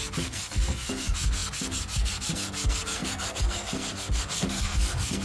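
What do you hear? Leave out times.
A sanding sponge rubbed back and forth by hand over the painted sheet-metal face of an old sign, a rasping hiss in quick, even strokes.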